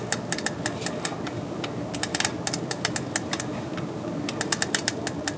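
Winding knob of a manual Hasselblad film back ratcheting in quick runs of faint clicks, in several spells with pauses between. The film is being wound on toward frame one.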